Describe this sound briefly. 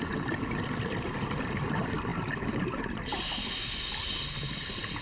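Scuba breathing through a regulator underwater.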